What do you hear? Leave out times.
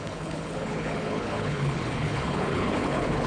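Meat and fish sizzling on a Lao tabletop barbecue grill (sin dat), a steady hiss.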